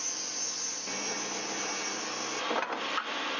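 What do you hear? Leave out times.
Bosch table saw cutting through a thick block of wood.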